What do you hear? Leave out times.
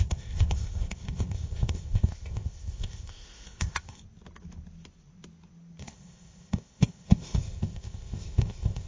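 Hand screwdriver turning the mounting screws of a duplex outlet into a box extender: irregular small clicks and scrapes of the blade in the screw heads, over a low rumbling handling noise.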